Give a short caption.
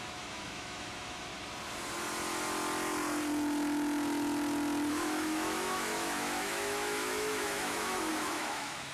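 451 cubic inch Ford Windsor V8 with alloy Cylinder Head Innovations 3V heads running loud at high revs on an engine dyno.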